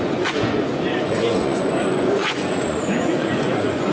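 A knife cutting through folded cardboard: two short, sharp cuts about two seconds apart, over the chatter of a busy hall.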